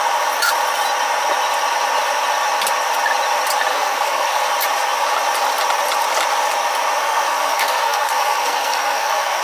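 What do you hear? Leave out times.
Food frying in a pan, with scattered crackles and pops from the hot oil, over the steady whir of a kitchen range hood fan.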